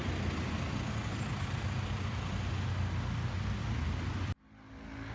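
Steady road traffic noise with vehicle engines running close by. About four and a half seconds in, the sound cuts out abruptly and fades back in to a steady engine hum.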